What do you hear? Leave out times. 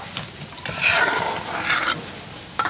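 Battered radish-flower pakoras deep-frying in hot oil in a metal karahi: a steady sizzle.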